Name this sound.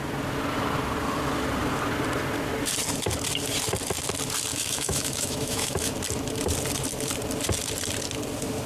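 plastic wrap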